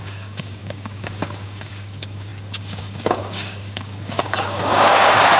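Tennis rally: a series of sharp racquet-on-ball strikes and ball bounces on a hard court. About four and a half seconds in, loud crowd applause and cheering swells up as the point is won with a winning shot.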